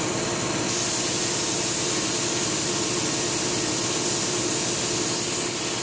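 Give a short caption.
Compressed-air paint spray gun hissing as paint is sprayed onto wicker furniture, over the steady running hum of an air compressor.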